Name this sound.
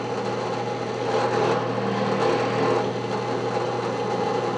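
drill press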